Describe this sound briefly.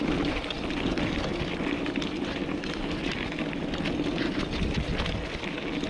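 B'Twin 520 mountain bike rolling along a wet dirt woodland singletrack. The tyres make a continuous rolling noise, with frequent clicks and rattles from the bike jolting over bumps.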